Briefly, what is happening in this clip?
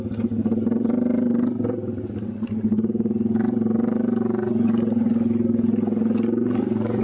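Honda EX5 underbone motorcycle's single-cylinder four-stroke engine running steadily under load as it pulls slowly up a muddy dirt track, heard from on the bike.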